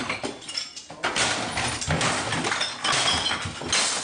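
Glass and hard objects crashing and clinking in an irregular string of impacts as things are smashed.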